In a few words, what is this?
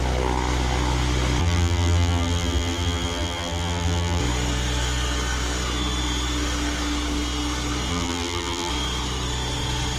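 RC helicopter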